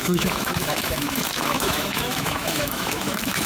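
A man's short shout about half a second in, over the voices of a group of men outdoors, with a few sharp knocks scattered through.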